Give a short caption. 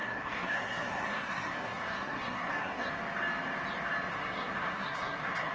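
A train running through the station: a steady rolling noise with short high squeaks and ticks that come again and again.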